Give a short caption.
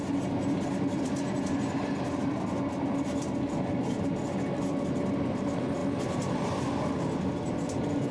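Interior of a 1913 Oslo tram car running on rails.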